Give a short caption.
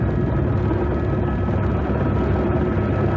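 Helicopter's turbine engine and rotor running steadily on the ground before lift-off, heard from inside the cabin: a low thrum under a steady high whine.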